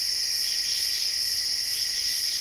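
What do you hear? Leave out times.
A dense insect chorus chirping steadily in a high, shrill continuous band.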